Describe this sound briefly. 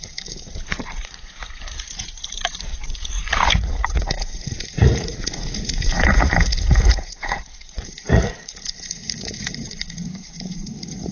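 Water sloshing and gurgling around a camera held in the sea while a spearfisher swims.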